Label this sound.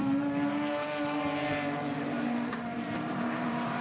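race car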